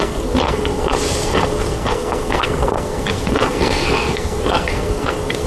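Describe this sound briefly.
Close-up crunching of raw cucumber being bitten and chewed: a quick, irregular run of crisp, wet crunches.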